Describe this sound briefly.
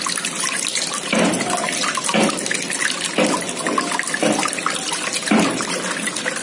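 Small cement tabletop waterfall fountain running, fed by an aquarium pump: water bubbling from the top spout and trickling down the tiers into the basin as a steady splashing, with irregular louder plops and plinks of falling drops.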